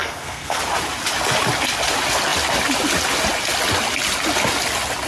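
Swimming-pool water splashing and sloshing around a person moving in it, with a run of small splashes and gurgles.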